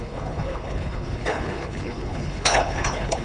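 Metal rescue hardware knocking: a click, then a sharp clack about two-thirds of the way in followed by a few lighter clinks, as the stretcher is rigged for a rope lower.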